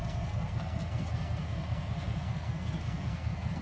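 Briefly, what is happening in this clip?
Passenger train rolling slowly across a steel girder bridge: a steady low rumble of the diesel locomotive and the cars' wheels on the bridge, growing gradually quieter as the train moves on, with an occasional sharp click.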